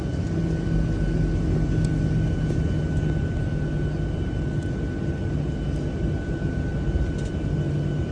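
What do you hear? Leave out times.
Cabin noise of a Boeing 737-700 taxiing after landing: the steady low rumble of its CFM56-7B engines at idle thrust, heard from inside the cabin.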